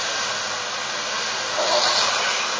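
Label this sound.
race car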